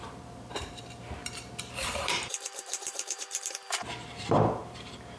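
Handheld vegetable peeler scraping down a carrot over a wooden cutting board in quick, evenly spaced strokes, then a couple of louder knocks as the peeler is set on the counter and the board is picked up.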